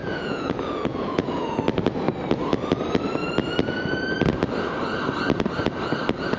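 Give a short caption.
New Year's Eve fireworks: a dense, constant crackle of firecrackers and bangs from bursting rockets.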